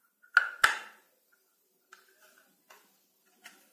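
Metal bolts and ball bearings being fitted into a 3D-printed plastic part: two sharp clicks with a short metallic ring under a second in, then a few faint taps and clinks.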